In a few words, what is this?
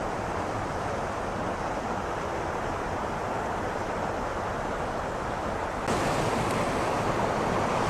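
creek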